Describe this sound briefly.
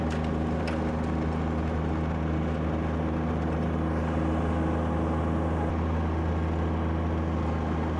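Kubota BX2680 sub-compact tractor's three-cylinder diesel engine running steadily at a constant speed while it drives the rear-mounted snowblower throwing snow.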